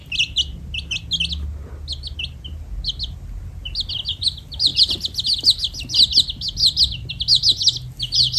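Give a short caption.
A group of baby chickens peeping continuously: fast, high-pitched chirps overlapping without a break.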